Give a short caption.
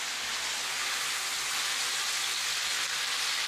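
Beef brisket and cabbage sizzling in a frying pan, a steady hiss that shifts in level several times.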